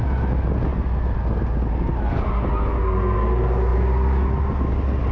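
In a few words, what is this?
drifting car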